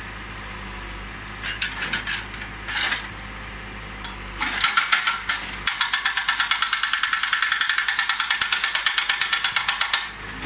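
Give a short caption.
Hydraulic breaker on a Case backhoe loader hammering limestone in bursts of rapid blows.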